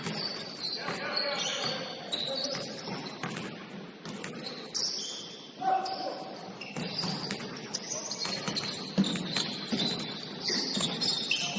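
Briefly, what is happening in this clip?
Indoor basketball game on a hardwood court: sneakers squeaking in short high chirps, a basketball bouncing on the floor, and players calling out.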